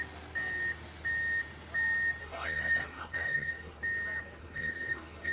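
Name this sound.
backup alarm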